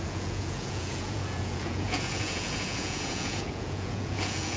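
Industrial sewing machines running on a garment factory floor: a steady low hum, with a high whirring hiss that cuts in and out a few times.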